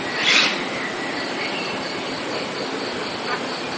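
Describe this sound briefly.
Several birds singing and calling from the trees.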